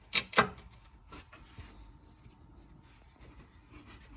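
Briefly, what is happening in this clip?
Intermittent scraping and rubbing of metal with scattered clicks.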